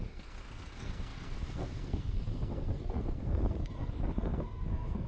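Motorcycle running on the move, mixed with heavy, uneven wind rumble on the microphone. A faint steady tone comes in about three and a half seconds in and stops near the end.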